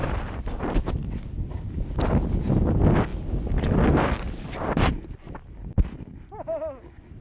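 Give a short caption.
Wind rushing over an action camera's microphone and a snowboard sliding through deep powder snow.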